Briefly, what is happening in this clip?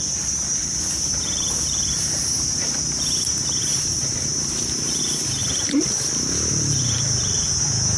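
Steady high-pitched insect chorus from the grass field.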